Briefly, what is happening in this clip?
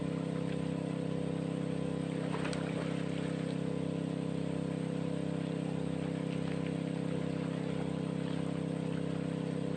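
A small engine running steadily at a constant speed, a continuous even hum.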